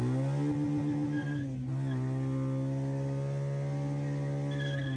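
1986 Toyota Corolla's four-cylinder engine, fitted with a modified, heavy-sounding exhaust, holding steady revs under power, with a brief dip about two seconds in and a drop at the end.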